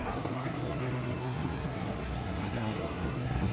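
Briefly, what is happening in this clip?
Boeing 777-300ER's GE90 jet engines on final approach: a steady rumble that grows louder, swelling as the airliner flies past and touches down.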